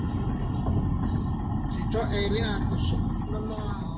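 Steady low road and engine rumble inside the cabin of a car cruising at highway speed. A person talks over it from about two seconds in.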